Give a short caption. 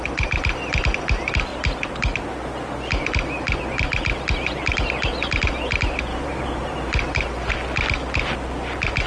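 Telegraph instrument clicking out a Morse code message on the line, in rapid runs of sharp clicks broken by short pauses.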